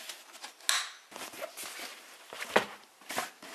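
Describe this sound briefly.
Hands handling a Stokke stroller bag: fabric rustling and light plastic clicks.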